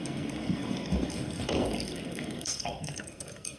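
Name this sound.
water tap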